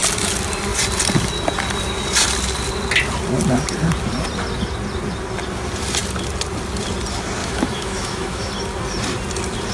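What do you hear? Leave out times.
Honeybees buzzing as a steady hum around an open hive, with scattered knocks and scrapes of the wooden hive boxes and lid being handled while a super is put back on.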